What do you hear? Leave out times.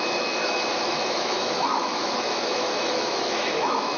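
UV flatbed printer running.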